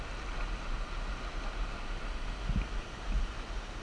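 Steady rush of a shallow mountain stream running over rocks, with a low rumble of wind on the microphone. A brief click right at the start.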